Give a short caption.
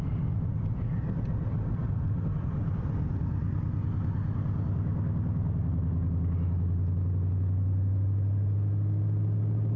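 Ford Mustang GT's 5.0 V8 running through a loud dump exhaust, heard from inside the cabin as a steady deep drone.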